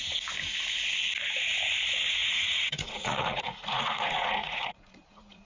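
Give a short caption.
Frozen fruit balls clinking into plastic cups of ice.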